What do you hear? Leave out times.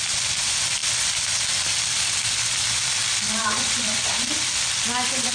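Pork belly, sausages and enoki mushrooms sizzling steadily on a hot grill pan over a portable gas stove.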